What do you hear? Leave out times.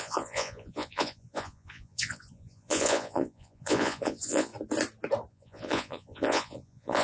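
Close-miked biting, crunching and chewing of a piece of raw green fruit: a dense run of crisp, wet crunches with a few short pauses.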